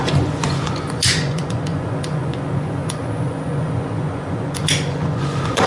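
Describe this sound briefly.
A few sharp, separate clicks and snips from trimming a thread end with a small blade and flicking a plastic disposable lighter.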